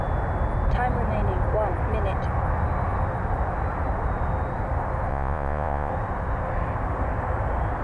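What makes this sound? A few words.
RC plane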